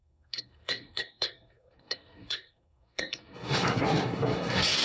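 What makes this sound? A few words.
hammer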